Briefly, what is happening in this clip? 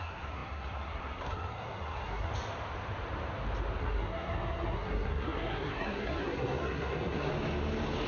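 Road traffic.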